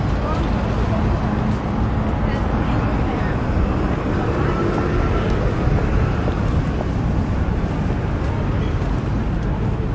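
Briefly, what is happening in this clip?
Steady city-street background: a constant low rumble of road traffic, with faint, indistinct voices of passers-by.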